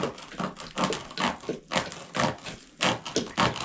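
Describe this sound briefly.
Plastic sack crinkling and rustling as it is handled, a rapid, irregular run of crackles.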